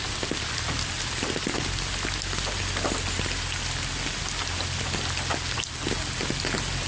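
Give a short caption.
Steady rain falling: an even hiss dotted with many single drop hits.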